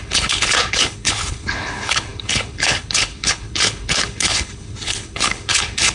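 A deck of oracle cards being shuffled by hand: a quick, irregular run of crisp card slaps and flicks, about three or four a second.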